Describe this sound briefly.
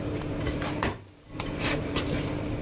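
Hands kneading soft yeast dough in a ceramic bowl: soft rubbing and pressing with faint ticks of fingers on the bowl.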